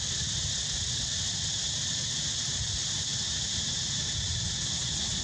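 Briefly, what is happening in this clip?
Steady high-pitched insect chorus in two unchanging bands, over a low rumble that swells now and then.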